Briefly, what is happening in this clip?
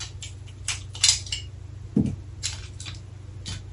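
Gift-wrapping paper rustling and crinkling as it is folded and pressed around a box, with scattered handling clicks and taps.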